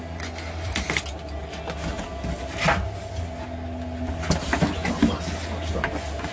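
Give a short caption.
Large cardboard box being handled on a table: scattered taps, knocks and scuffs of cardboard as it is shifted and its top flap is opened, over a steady low hum.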